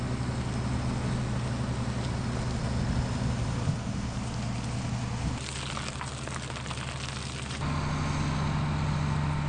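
Vehicle engines running steadily at idle, heard in several short clips cut together, with a stretch of crackling noise in the middle.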